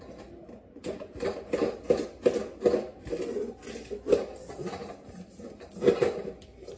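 Stainless steel bowl clattering on a tile floor as babies' hands bang and shove it: a quick, uneven run of metal knocks and scrapes starting about a second in.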